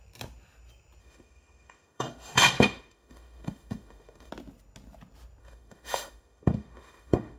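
Objects handled on a tabletop: a large metal cleaver shifted on the table with a short loud metallic clatter about two seconds in, then scattered knocks and two low thuds as the cardboard phone box is set down near the end.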